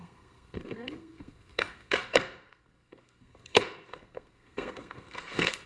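Handling of small plastic toy pieces and cardboard advent calendar packaging: a few sharp clicks and knocks, then a short rustle near the end.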